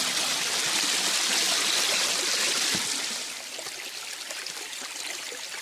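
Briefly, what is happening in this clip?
Small woodland brook running and trickling over stones.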